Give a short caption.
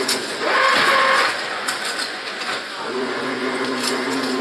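Automatic chain link fence machine running.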